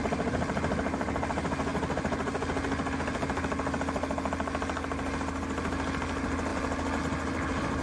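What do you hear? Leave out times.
Light two-bladed helicopter hovering low overhead: a steady engine and rotor sound with a fast, even rotor chop.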